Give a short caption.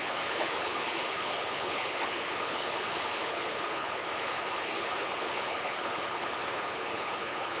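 LMS Stanier 8F steam locomotive 48151 passing with a train of coaches.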